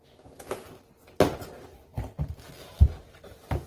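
A cardboard shipping box being picked up and handled: several knocks and scuffs, the loudest about three seconds in.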